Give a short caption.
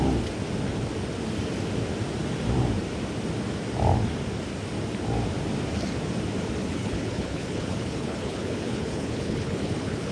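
Steady rushing outdoor noise, strongest low down.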